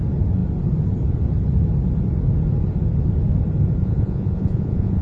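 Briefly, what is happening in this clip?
Dubai Tram running along its tracks, heard from inside the cabin: a steady low rumble.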